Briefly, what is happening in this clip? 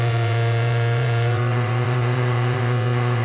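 Drone's electric motors and propellers giving a steady buzzing hum.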